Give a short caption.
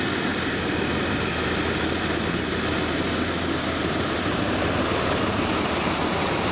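Heavy off-road trial truck's engine running steadily as the truck crawls across rough ground.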